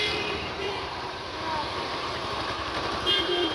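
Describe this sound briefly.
Road traffic heard from a moving scooter: a steady rumble of engines, tyres and wind.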